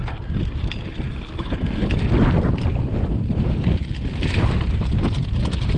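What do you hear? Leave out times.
Mountain bike tyres and frame rattling over rough dirt singletrack, with frequent knocks, under steady wind buffeting on the action camera's microphone.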